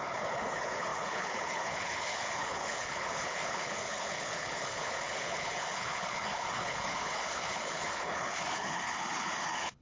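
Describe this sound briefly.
Oxy-fuel cutting torch on a roller-wheel guide cutting through a rusted steel wheel: a loud, steady hiss of the cutting flame.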